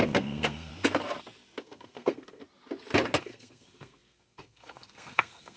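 Hard plastic playset pieces clicking, knocking and scraping together as a tree section is fitted onto a castle piece on a wooden table, with one sharp knock about three seconds in and a longer scrape lasting about a second near the end.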